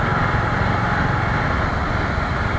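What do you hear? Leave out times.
Motorcycle engine running under way amid road traffic noise.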